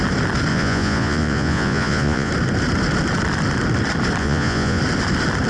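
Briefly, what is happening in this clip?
Steady, loud rush of wind buffeting the microphone on a moving motorcycle, mixed with the motorcycle's running and road noise.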